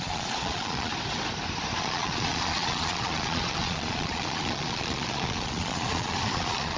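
Rough sea waves washing and breaking in foam against rocks at the shoreline, a steady rushing noise, with wind buffeting the microphone as a low rumble.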